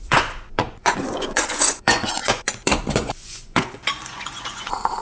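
Kitchen clatter on a granite countertop: a quick, irregular run of clinks, taps and knocks as a metal spoon, coffee can, sugar shaker and steel cup are picked up and set down. A short steady tone comes in near the end.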